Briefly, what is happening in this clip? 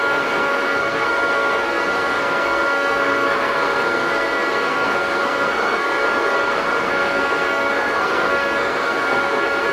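Cooling fans of a Butterfly Labs 50 GH/s ASIC bitcoin miner running steadily while it mines: an even rush of air with several steady whining tones.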